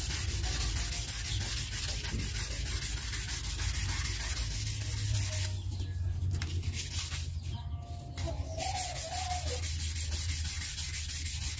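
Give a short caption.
Hand wet-sanding: sandpaper rubbed back and forth over a wet, soapy flat sheet in steady strokes, with a few short pauses.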